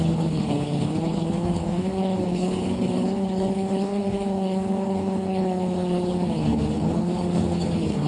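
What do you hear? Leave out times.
Four brushless motors and propellers of a DJI F450 quadcopter humming loudly, heard from a camera mounted on the frame. The pitch dips and recovers several times as the throttle changes.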